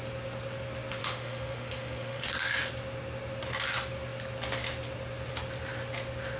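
Crunching of a hard-shelled Asian forest scorpion pincer being chewed: a sharp crack about a second in, two louder crunches, then a few lighter clicks. The crunching is described as really crunchy.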